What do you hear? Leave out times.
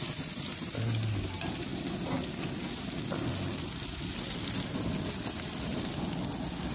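Food sizzling steadily on a grill: a seasoned steak on the grates and small potatoes with red onion on a griddle pan. A few short knocks break in.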